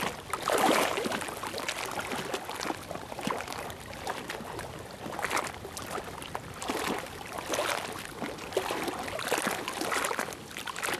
Recorded on a Zoom H4n internal mics.
The wind was pushing the water onto the rocks at the side of the road, and also rustling the reeds nearby to the right.